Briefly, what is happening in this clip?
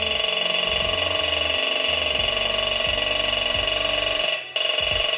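Handheld dot-peen marking gun stamping a VIN into a catalytic converter's shell: a loud, steady, high-pitched buzz, over a lower note that changes pitch in steps.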